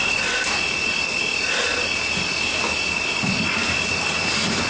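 A faint steady high-pitched trill, most likely a cricket, over quiet room hiss. Two soft low thuds come about three and four seconds in.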